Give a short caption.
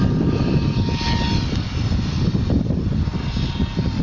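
Radio-controlled model Yak-130 jet's motor whining as it flies past overhead, its pitch rising and falling several times with throttle and passes, over a heavy low rumble of wind on the microphone.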